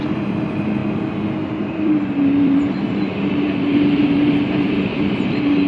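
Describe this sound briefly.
Hydraulic pump of a 1:8 scale RC Caterpillar 390D model excavator humming steadily as the boom and bucket work, its pitch dipping briefly a few times as the load changes.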